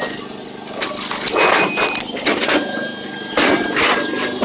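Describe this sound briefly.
Brick paving machine at work: concrete pavers clack and knock against each other in irregular sharp strikes over a steady machine hum.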